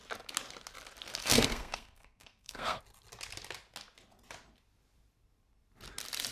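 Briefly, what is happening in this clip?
A plastic chocolate-bar multipack bag being torn open and crinkled by hand, in spells of crackling with short pauses between them.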